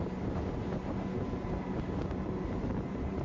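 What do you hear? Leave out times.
Four 400 hp outboard engines on a catamaran running at speed, under the rush of water off the hull and heavy wind on the microphone. The sound stays steady throughout.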